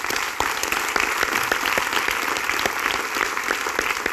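Audience applauding, with the sharp claps of one clapper standing out at about four a second over the general clapping.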